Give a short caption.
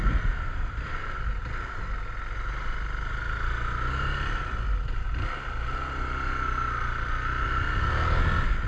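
Zontes GK 350 motorcycle's 350 cc engine running under way on a test ride, its pitch rising and falling several times as the rider speeds up and eases off.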